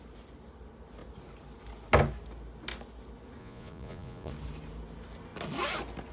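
A phone is handled into a plush fabric phone pouch, and the pouch is zipped. A sharp tap comes about two seconds in, the loudest sound, with a lighter click just after it. A short zip follows about six seconds in.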